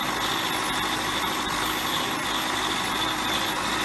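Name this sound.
machinery engine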